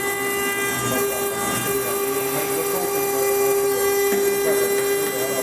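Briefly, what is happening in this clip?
CNC-1218 router spindle running at high speed with a steady whine, its cutter milling a wet stone slab under water coolant.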